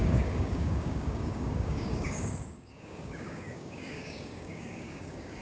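Wind rumbling on the microphone, then a sudden drop about three seconds in to quieter outdoor background with small birds chirping.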